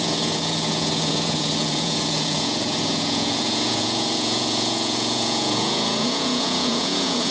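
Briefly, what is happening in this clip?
Supercharged engine of a two-wheel-drive pulling truck at full throttle under load.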